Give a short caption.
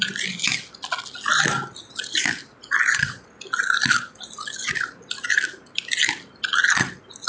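A person chewing mouthfuls of hard milky ice.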